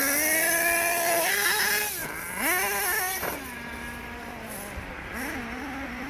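Nitro-powered RC monster truck engine revving under throttle: its pitch climbs for the first second and a half, drops and picks up again twice, then settles lower and quieter with small throttle blips toward the end.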